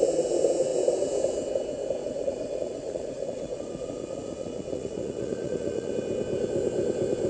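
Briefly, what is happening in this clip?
Radio-controlled dump truck running over dirt: a steady, rough drone with a high motor-and-gear whine on top.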